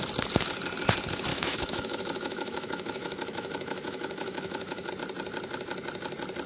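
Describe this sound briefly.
Small homemade alcohol-fired Stirling hot air engine running steadily, its piston, crank and linkages making a fast, even mechanical clatter.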